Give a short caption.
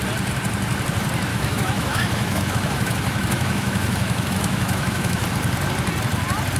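Diesel engine of a tracked rice-field machine running steadily with a low drone, with people's voices calling over it in the later part.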